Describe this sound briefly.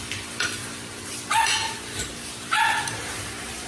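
A dog barking off-camera.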